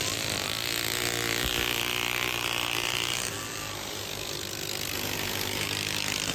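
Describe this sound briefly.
Several racing riding lawn mowers running hard around a dirt track.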